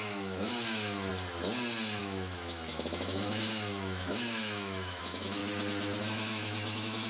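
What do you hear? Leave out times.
Two-stroke dirt bike engine revved in a long series of quick throttle blips.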